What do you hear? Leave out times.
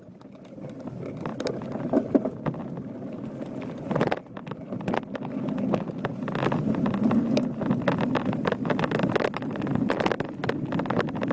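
Voodoo Bizango mountain bike ridden over a rough dirt trail: a steady rumble of tyres on dirt, with the bike clattering and rattling at every bump.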